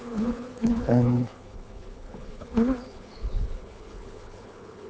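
Honeybees buzzing in a steady hum around an open hive full of frames.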